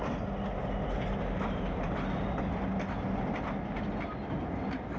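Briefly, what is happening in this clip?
Freight train passing close by: the diesel locomotives' engines run with a steady low drone while the wheels click over the rail joints, and the tank cars rattle along behind.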